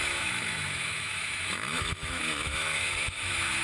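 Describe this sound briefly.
KTM 450SX quad's single-cylinder four-stroke engine revving up and falling away over and over as it accelerates, shifts and backs off, with wind rushing over the helmet-camera microphone. A few sharp knocks are heard along the way.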